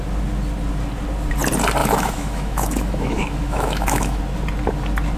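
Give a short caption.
Red wine being slurped and swished in the mouth while tasting.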